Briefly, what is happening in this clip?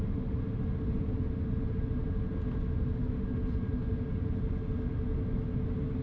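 Airbus A350 cabin noise.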